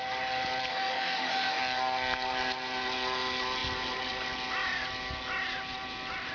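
Small electric motor and drive shaft of an RC model runabout whining steadily as the boat runs, with water hiss from its wake; the owner describes the drive shaft as badly vibrating. Short falling chirps sound a few times near the end.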